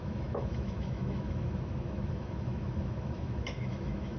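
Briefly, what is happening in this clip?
Chicken fillets sizzling in a grill pan, with a steady hiss, while a fork scrapes and clicks against the pan.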